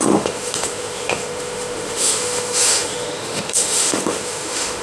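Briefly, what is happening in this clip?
Aluminium plates of a handmade rubber band gun frame clicking and clinking as they are handled and fitted together.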